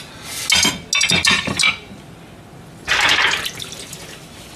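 Dishes clinking at a kitchen sink while being washed: a quick clatter of several knocks about a second in, then a short splash of running tap water about three seconds in.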